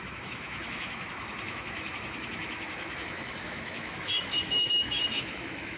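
Steady outdoor background noise, then a run of several short, loud, high-pitched beeps a little under four and a half seconds in, lasting about a second.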